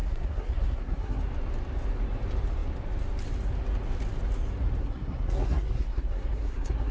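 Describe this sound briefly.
Car cabin noise at highway cruising speed: a steady low rumble of tyres and engine, with a few short sharp knocks along the way.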